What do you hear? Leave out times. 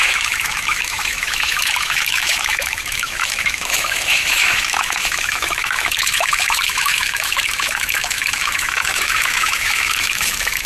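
Water running and splashing through a wooden sluice box, with scattered sharp clicks of gravel and stones knocking together as they are worked through it by hand.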